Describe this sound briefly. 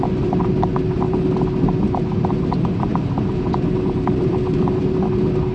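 Vehicle driving at speed: a steady low road and engine drone.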